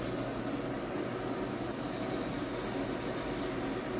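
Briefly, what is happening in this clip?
A solid-state Tesla coil running continuously at 4.5 MHz, its plasma flame giving a steady, faint hiss with a low hum.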